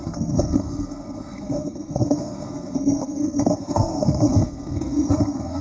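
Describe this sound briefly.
Muffled water sloshing with irregular knocks as an Entlebucher Sennenhund paddles, heard underwater through a sealed camera housing.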